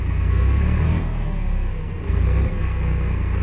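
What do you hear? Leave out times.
Tractor diesel engine running steadily under raised revs, driving the hydraulic tipper that lifts a trailer bed loaded with sand.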